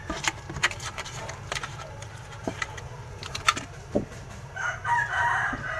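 A rooster crows once, starting about four seconds in and lasting about a second and a half. Before it come a few sharp clicks and knocks from hands working on the plywood box.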